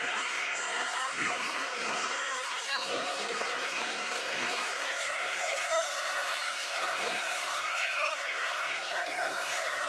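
Several 1/8-scale nitro on-road RC race cars running at high revs, their small two-stroke glow engines making overlapping high whines. The pitches rise and fall over and over as the cars accelerate and lift off around the corners.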